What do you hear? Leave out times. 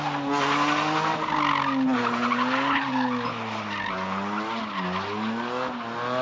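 Car engine revving up and down again and again while the rear tyres spin and squeal as the car does donuts in its own tyre smoke.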